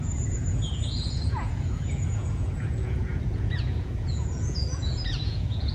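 Small birds chirping and calling in short, quick notes over a steady low rumble.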